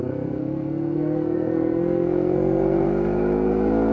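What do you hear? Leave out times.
2011 Kawasaki Ninja 250R SE parallel-twin engine through a full Graves race exhaust, accelerating hard through the gears.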